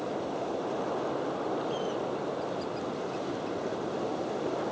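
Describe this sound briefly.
Sea surf breaking against the cliffs and rocks, mixed with wind: a steady rushing noise with no distinct events.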